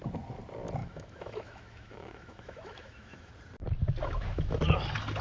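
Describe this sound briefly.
Handling sounds aboard a fishing kayak: scattered light clicks and knocks of rod, reel and hull over quiet water.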